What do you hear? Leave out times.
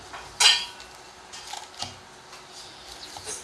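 Electrical tape being pulled off its roll and wound tightly around a plastic headphone headband: short rasps of tape peeling and stretching.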